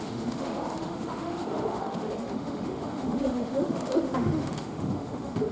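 Indistinct chatter and murmuring of several voices at once, no single speaker standing out.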